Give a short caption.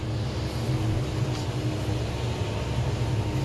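Excavator's diesel engine running steadily under working load.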